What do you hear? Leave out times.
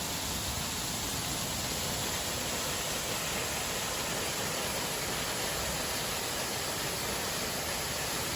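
Waterfall.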